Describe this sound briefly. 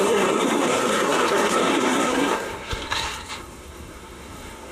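Milling machine drilling a hole through an aluminium block.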